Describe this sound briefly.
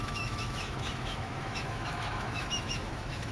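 Many short, high-pitched chirps, irregular and overlapping, over a steady low hum.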